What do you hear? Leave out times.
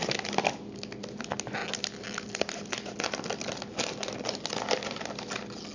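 Scissors cutting open a clear plastic bag packed with freeze-dried chicken treats.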